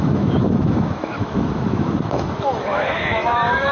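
Low rumbling outdoor noise, a single sharp knock a little over two seconds in, then raised voices calling out in the last second and a half.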